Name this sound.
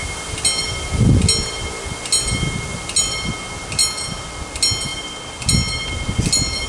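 level crossing bell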